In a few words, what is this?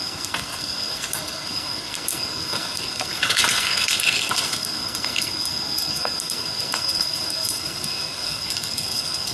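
insect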